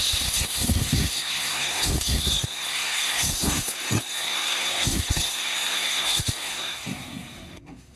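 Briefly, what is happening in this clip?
Handheld electric angle grinder running with a steady high whine, its abrasive disc grinding the edge of a ceramic floor tile.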